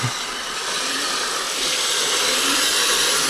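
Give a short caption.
Kyosho Blizzard tracked RC snowcat's electric motor and gears whining, the pitch rising and falling with the throttle.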